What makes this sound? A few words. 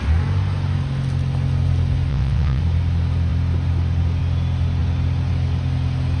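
car engine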